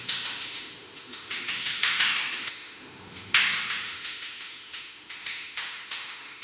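Irregular sharp taps and clicks, several a second, with short bursts of hiss in between.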